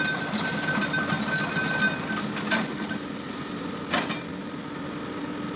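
Komatsu PC200 hydraulic excavator's diesel engine running steadily, with an on-and-off high whine over the first half and two sharp knocks about two and a half and three and a half seconds in.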